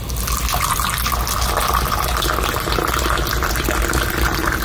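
Hot mint tea poured in a steady stream from a metal Moroccan teapot into a drinking glass, starting about half a second in.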